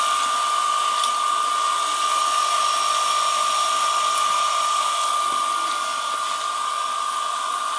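Philips DVD755VR DVD/VCR combo's VHS deck, an LG-built tape mechanism, rewinding a cassette: a steady high motor whine over a faint hiss, slightly quieter in the last few seconds.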